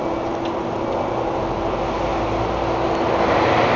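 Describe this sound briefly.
Electric arc welding on a crack in a motorcycle's muffler end.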